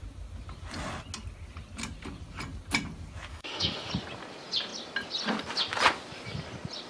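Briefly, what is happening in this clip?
Scattered metallic clinks and taps of hand tools on steel while an implement is fitted to the rear hitch of a small tractor.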